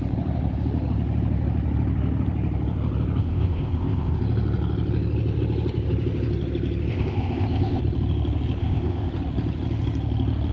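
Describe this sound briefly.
Engines of small passenger motorboats running close by as they pass: a steady low drone.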